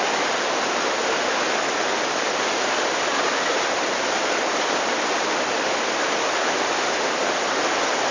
E 49th St, New York, NY, USA - Waterfall at 100 UN Plaza
Sounds of the artificial waterfall located at 100 UN Plaza.
New York, United States